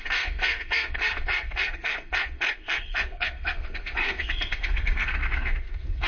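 Duck calling in a very rapid, even run of short notes, about ten a second, like a feeding chuckle on a mallard-style duck call, joined later by a few short rising whistled notes.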